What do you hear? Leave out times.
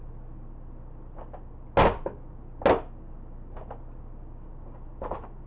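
Plastic Tonka toy tow truck cracking and snapping under a boot pressing down on it.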